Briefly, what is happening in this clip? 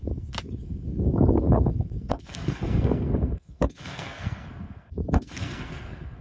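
Ruger American bolt-action rifle in 6.5 Creedmoor firing several shots.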